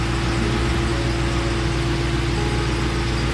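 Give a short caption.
A motor running steadily with an even, low hum that does not change.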